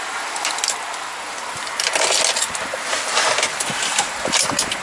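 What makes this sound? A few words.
clicks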